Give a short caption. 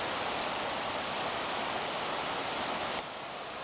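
A creek in flood, fast brown water rushing over a submerged road in a steady, loud roar of moving water.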